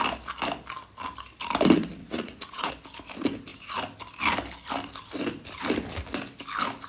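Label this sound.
ice chewing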